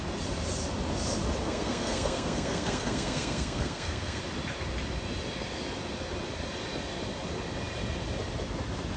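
Freight cars of a CN mixed freight train rolling steadily past, their steel wheels running on the rails.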